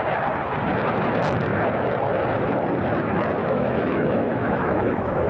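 Turbofan engines of an F-16 and a MiG-29 fighter jet in flight, a steady, even rush of jet noise with no breaks.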